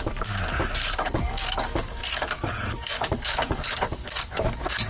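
Hand ratchet wrench clicking in quick repeated strokes, with a short pause about halfway, as bolts are backed out. The bolts turn easily, having been soaked in penetrating oil.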